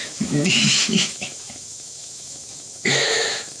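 A man's short breathy laugh about half a second in, then a quiet pause, then a voiced 'uh' near the end as he starts to speak.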